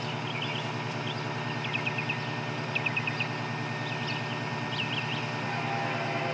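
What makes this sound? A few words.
train horn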